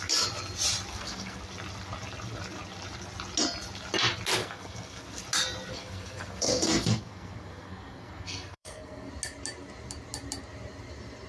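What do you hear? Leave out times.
Soup boiling in a stainless steel saucepan.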